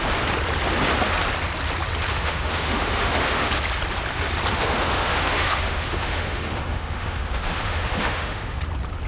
Western tip of Tommy Thompson Park. Zoom H4n with standard foam wind cover. Begins with sound of what appeared to be a dredging boat or something similar, leaving a harbour area off to the right. Later, a pleasure cruiser comes in from the left, towards the harbour. Eventually, wakes from the two boats can be heard breaking on the shore.